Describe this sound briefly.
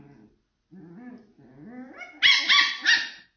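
West Highland White Terrier puppies, six weeks old, play-fighting.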